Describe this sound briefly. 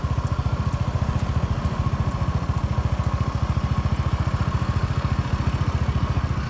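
Small motor scooter engines running at low speed, a rapid, even putter with a faint steady whine above it.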